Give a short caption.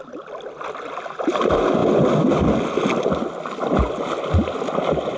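Lake water splashing as a person wades and washes in it: a couple of short splashes.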